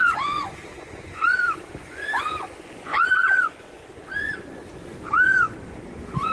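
Mute swan cygnets, about five months old, piping: about a dozen short, high whistles that rise and fall in pitch, sometimes two birds calling at once.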